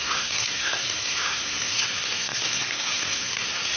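Steady rain falling, an even hiss, with a few faint short chirps in the first second and a half.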